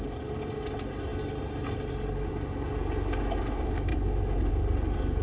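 Fishing boat's engine running steadily with a low rumble, a few faint clicks over it, growing a little louder about two and a half seconds in, as the net is hauled aboard.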